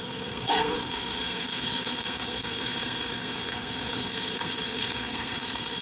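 Broccolini and whole garlic cloves frying in a fresh chunk of butter and olive oil in a stainless steel sauté pan: a steady sizzle that gets a little louder after a sharp metal clank about half a second in, with light knocks as the pan is tossed.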